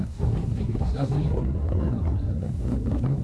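Wind buffeting an outdoor microphone: a loud, steady low rumble, with faint voices in the background.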